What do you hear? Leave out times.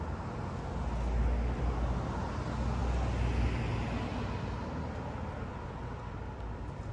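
Road traffic.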